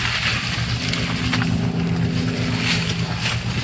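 Steady low drone of an engine or motor running in the background, with a light rush of wind noise on top.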